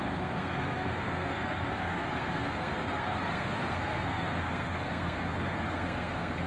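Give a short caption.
KS 9300 four-wheel-drive combine harvester running under load as it harvests paddy: its engine and threshing machinery make a loud, steady drone.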